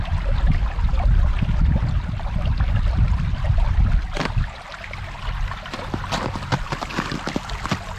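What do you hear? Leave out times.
Shallow creek water trickling over gravel.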